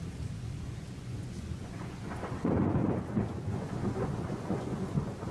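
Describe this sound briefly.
Thunderstorm: a steady rain hiss.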